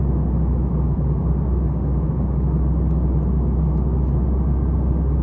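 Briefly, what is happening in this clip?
Steady cabin noise of a Boeing 737-700 airliner in flight, heard from a window seat beside its CFM56-7B engine: a low, even engine drone under a constant rush of air, with a faint steady high tone.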